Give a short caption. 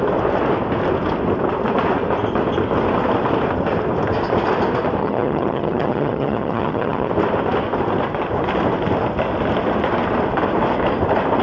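Motorcycle riding across a wooden-plank bridge: a steady, dense clatter of the planks knocking under the tyres, blended with the motorcycle's running noise.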